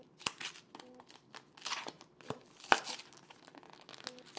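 Pokémon trading-card booster pack's foil wrapper crinkling and tearing as it is peeled open by hand, in irregular crackles with a sharp one about three seconds in.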